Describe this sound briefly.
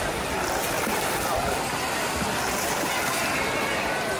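Spectators' scattered shouts and calls over a steady wash of crowd noise and splashing pool water.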